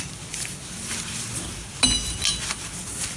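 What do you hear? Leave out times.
A few sharp clicks and metal clinks from handling steel and bronze hydraulic-cylinder parts, as split rings and a seal gland are worked onto a steel ram.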